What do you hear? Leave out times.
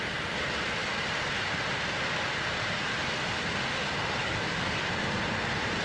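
Boeing C-17 Globemaster III's four Pratt & Whitney F117 turbofan engines running in reverse thrust as the aircraft backs up under its own power: a loud, steady jet noise with a faint high whine held over it.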